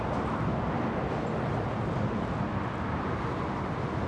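Boeing 747-400's four jet engines running at approach power as it descends over the runway to land: a steady rushing noise with no change in level.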